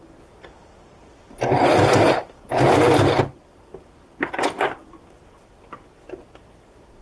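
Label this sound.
sewing machine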